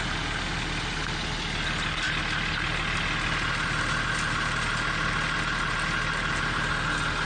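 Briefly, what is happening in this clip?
Pigeon-transport truck's engine idling steadily.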